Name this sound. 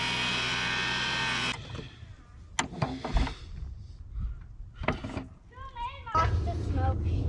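table saw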